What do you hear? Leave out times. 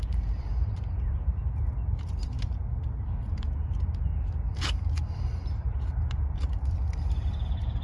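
Gloved fingers smoothing sealing paste over a crack in a concrete wall, giving scattered scraping clicks over a steady low outdoor rumble.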